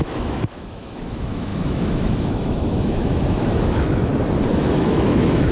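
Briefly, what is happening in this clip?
Ocean surf breaking and washing up the beach, mixed with heavy wind buffeting the microphone.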